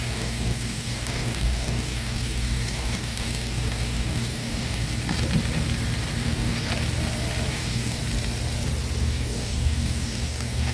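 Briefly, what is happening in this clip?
Steaks sizzling on a gas grill: a steady crackling hiss, with a steady low hum underneath and a couple of sharp clicks.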